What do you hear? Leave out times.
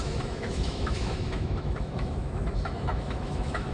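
Escalator running: a steady low mechanical rumble from the moving steps and drive, with irregular light clicks and rattles.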